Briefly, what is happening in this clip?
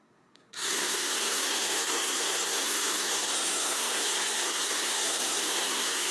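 Black & Decker GT110 electric hedge trimmer switched on and running with no load.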